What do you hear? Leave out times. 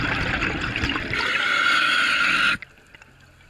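Scuba regulator exhaust.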